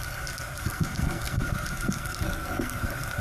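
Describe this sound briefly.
Underwater sound picked up by a diver's camera: scattered faint clicks and crackles with low thumps of water movement, over a steady high hum.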